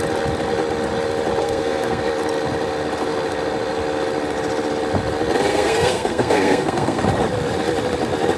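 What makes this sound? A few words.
motorcycle engine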